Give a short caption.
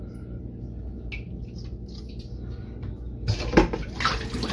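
Kitchen faucet running into a stainless steel mixing bowl as it is rinsed in the sink, with knocks of the bowl against the sink.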